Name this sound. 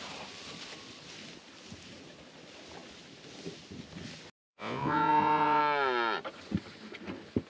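cattle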